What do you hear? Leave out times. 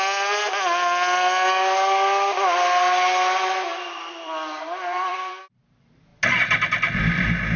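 Hill-climb race prototype engine. It is first heard accelerating hard past from the roadside, its pitch climbing through several quick upshifts.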